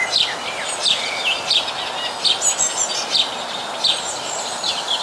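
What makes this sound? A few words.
bird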